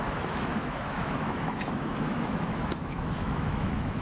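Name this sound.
ambient noise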